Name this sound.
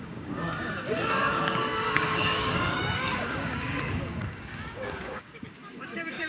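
shouting voices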